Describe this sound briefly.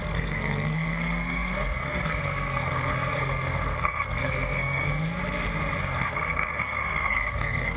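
Yamaha Nytro RTX SE snowmobile's three-cylinder four-stroke engine running hard along a trail, its pitch rising and falling again and again with the throttle over a steady rushing noise.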